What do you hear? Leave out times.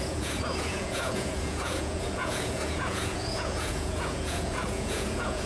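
Kapalbhati breathing.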